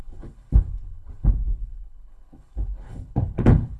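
Hooves of a Silesian Noriker draught mare thudding on a horse trailer's wooden loading ramp as she backs out: several heavy thuds, the loudest near the end.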